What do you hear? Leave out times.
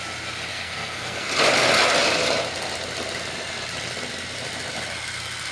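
Battery-powered TrackMaster toy train motors whirring steadily as the trains run on plastic track.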